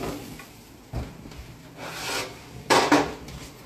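Handling and movement noises: a dull thump about a second in, then a short, louder scraping rub near three seconds.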